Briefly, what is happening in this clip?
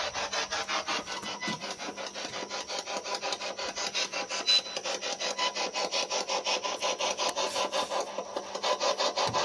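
Handheld radio with a telescopic antenna sweeping through stations as a ghost box.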